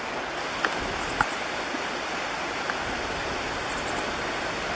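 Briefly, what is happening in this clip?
Shallow creek water rushing steadily over a riffle.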